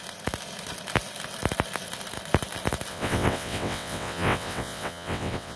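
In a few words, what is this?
arc welding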